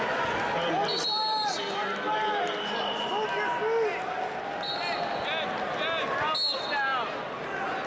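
Busy wrestling arena: a steady wash of crowd chatter and voices, with many short squeaks of wrestling shoes on the mats and a few short, high whistle blasts.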